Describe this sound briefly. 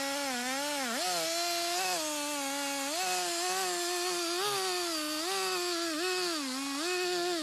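Stihl two-stroke chainsaw crosscutting through a black walnut log at full throttle. The engine note repeatedly sags and recovers as the chain loads and clears in the cut.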